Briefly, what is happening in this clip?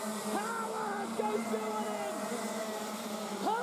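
A pack of Rotax Max 125 karts' single-cylinder two-stroke engines revving, many overlapping engine notes rising and falling as the karts brake into and accelerate out of the corners.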